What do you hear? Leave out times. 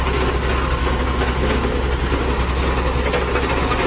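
Small electric motor of a homemade miniature road roller running steadily as the model drives, a continuous engine-like hum with a low drone.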